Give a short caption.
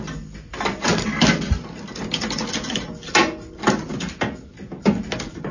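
Irregular runs of sharp clicks, taps and clatter from hand tools and sheet-metal parts as a scrap microwave oven is taken apart.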